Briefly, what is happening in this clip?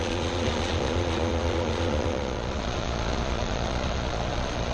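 Engine-driven machinery running steadily.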